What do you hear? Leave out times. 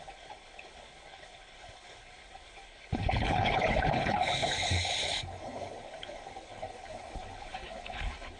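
Scuba diver breathing underwater through a regulator.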